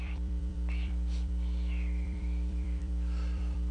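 Loud, steady electrical mains hum with a stack of overtones on the microphone audio. Faint scattered rustling and a soft click about a second in sit under it.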